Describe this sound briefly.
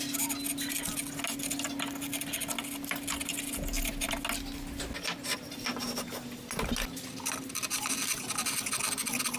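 Hand chisel paring and scraping wood out of a slot in a timber block: scratchy cutting strokes with sharp clicks and taps.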